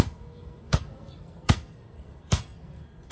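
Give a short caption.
Basketball dribbled on a concrete driveway.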